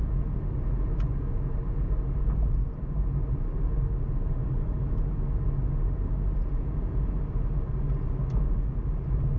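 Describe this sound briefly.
Car driving along a street: a steady, loud, low rumble of road and engine noise.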